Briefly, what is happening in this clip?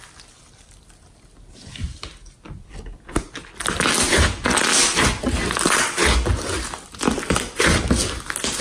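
Hands kneading, squeezing and stretching a large mass of glossy slime mixed with clay and glitter: sticky squelching with crackly pops of trapped air. It comes in irregular bursts with two brief pauses.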